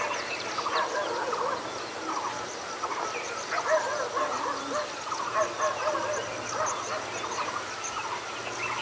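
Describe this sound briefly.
A dense chorus of bird calls: many short chattering notes overlapping without pause, with a faint steady low hum underneath.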